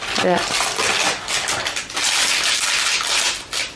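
Small clear plastic parts bag and cardboard advent-calendar box being handled, rustling and crinkling in a quick run of small crackles.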